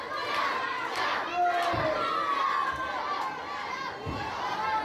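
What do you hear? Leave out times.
Wrestling crowd with many children shouting and cheering.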